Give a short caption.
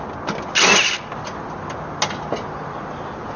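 Scattered clicks, taps and rustles of hands working on a mini split outdoor unit's wiring and casing.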